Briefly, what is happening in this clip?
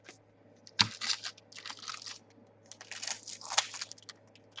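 Foil trading-card packs being torn open and the cards handled.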